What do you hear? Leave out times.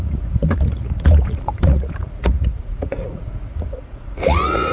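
Electric motors of a radio-controlled bait boat whining.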